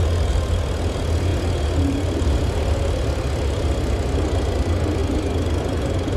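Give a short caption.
Steady low rumble of wind and road vibration on a bicycle-mounted camera riding along a city street, with traffic noise mixed in.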